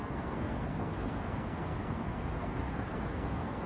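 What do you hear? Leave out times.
Steady city traffic noise, an even wash of sound with no single vehicle or event standing out.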